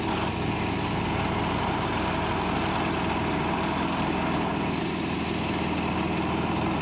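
Yak-52's nine-cylinder M-14P radial engine running steadily in flight, heard from inside the cockpit as a loud, even drone.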